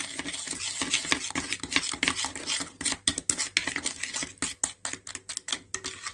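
Stirring a thick homemade paint paste of powder, glue and water in a steel bowl, the stirrer scraping and clicking against the bowl's sides in rapid, irregular strokes.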